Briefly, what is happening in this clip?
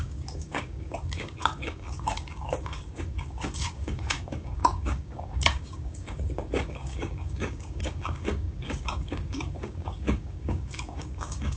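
A person chewing crunchy raw vegetable salad close to the microphone: a string of small, irregular crunches and clicks. A faint low steady hum lies underneath.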